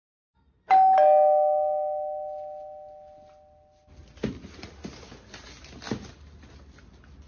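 Two-note ding-dong doorbell chime, a higher note then a lower one, ringing and fading over about three seconds. After it comes low room noise with a few soft thumps and rustles.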